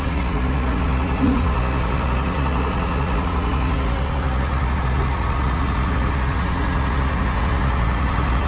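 JCB 3DX backhoe loader's Kirloskar diesel engine idling steadily, heard from the operator's cab, with a short knock about a second in.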